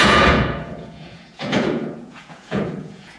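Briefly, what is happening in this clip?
Four separate clunks and knocks of parts being handled against the machine's sheet-steel body.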